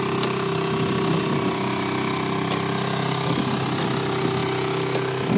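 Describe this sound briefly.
A motor running steadily with a constant hum.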